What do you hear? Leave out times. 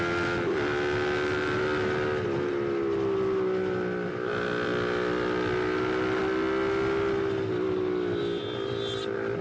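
Motorcycle engine running at high revs, recorded on board the moving bike, its pitch repeatedly climbing and dipping as the throttle opens and eases.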